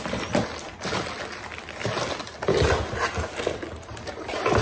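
Cardboard keyboard box being handled and opened: several dull knocks as it is tipped and set against the table, with cardboard scraping and plastic wrap rustling in between. The loudest knock comes near the end.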